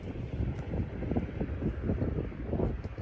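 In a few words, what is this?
wind noise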